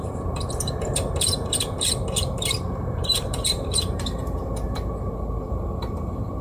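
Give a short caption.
Lit Coleman pressure lantern burning with a steady hiss.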